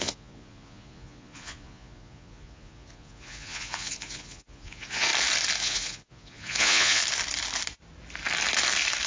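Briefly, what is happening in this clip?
Hands squeezing and pressing slime and squishy stress balls.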